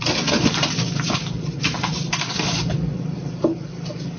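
Rustling and handling noises as meatballs are placed by hand into a pan of thick tomato cream sauce, ending in a few soft knocks, over a steady low hum.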